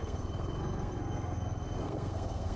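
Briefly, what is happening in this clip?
Motor scooter's small engine running steadily during a ride, a fast even pulsing hum with no revving.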